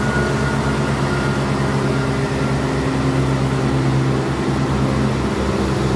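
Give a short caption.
CrossCountry Class 170 Turbostar diesel multiple unit moving off along the platform, its underfloor diesel engines working under power.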